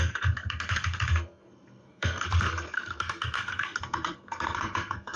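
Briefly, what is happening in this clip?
Fast typing on a Husky Hailstorm 65% mechanical keyboard with Gateron Red switches.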